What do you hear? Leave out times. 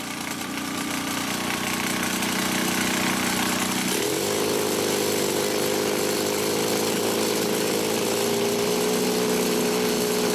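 Stock 26cc Zenoah two-stroke engine running at high revs on a water brake dyno.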